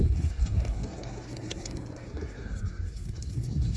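A brief low rumble of a phone being handled at the start, then faint steady outdoor background with one small click.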